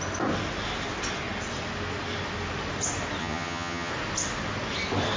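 A sharp knock just under half a second in, then a few short, high bird chirps spaced over a steady background hiss.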